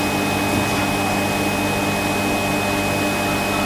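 Steady low electrical hum with an even hiss and a faint thin high tone, unchanging throughout.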